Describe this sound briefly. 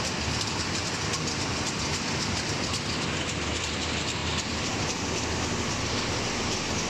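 Steady mechanical clatter and whir of a French-fries production line's stainless-steel mesh belt conveyors running, with potato strips tumbling from belt to belt.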